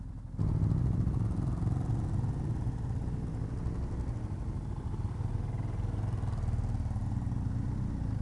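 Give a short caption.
BMW R1250 GS Adventure's boxer-twin engine running as the motorcycle rides slowly and comes to a stop.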